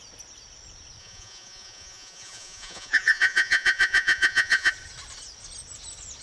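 Plumbeous ibis calling: a loud, rapid series of about a dozen evenly spaced notes, roughly seven a second, lasting about two seconds and starting about two and a half seconds in. A steady high insect drone and faint small-bird chirps continue underneath.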